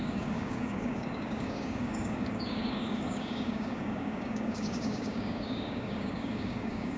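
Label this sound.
diesel locomotive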